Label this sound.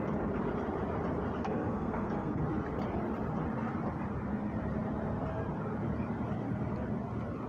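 vehicle engine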